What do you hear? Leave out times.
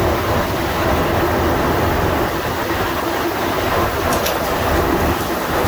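Rubber-tyred Montreal Metro train running through a tunnel, heard from on board.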